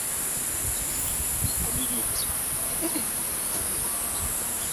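A steady, high-pitched insect chorus buzzing in the trees.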